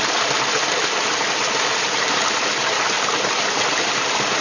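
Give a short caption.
A small mountain creek cascade pouring between rocks into a shallow pool: a steady splashing rush of falling water.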